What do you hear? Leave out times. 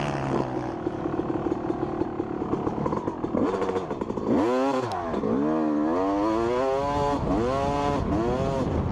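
Motocross dirt bike engine, heard close up from the rider's helmet.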